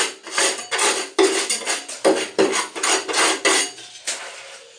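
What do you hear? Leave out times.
Hand sanding with a sheet of sandpaper.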